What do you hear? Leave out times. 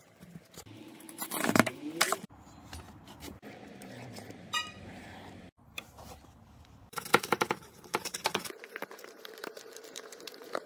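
Hands working a hard gun case and its pick-and-pluck foam: scattered clicks, scrapes and rustling.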